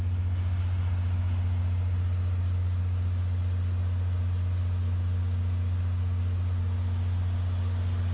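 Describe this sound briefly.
VIA Rail F40PH-3 diesel locomotive standing and running with a loud, steady low drone.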